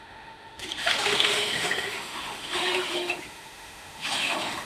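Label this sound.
liquid pouring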